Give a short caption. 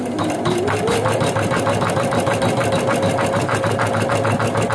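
Computerised embroidery machine stitching at speed: a rapid, even needle rattle over a steady motor hum.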